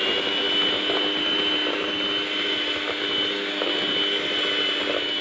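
Electric hand mixer running steadily at speed, a motor whine with a high, even tone, its beaters whipping egg whites and sugar toward stiff peaks.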